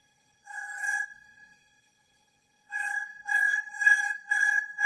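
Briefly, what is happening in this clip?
Male greater bird-of-paradise calling: a short double note.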